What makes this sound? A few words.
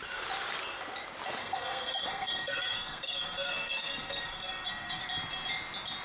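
cowbell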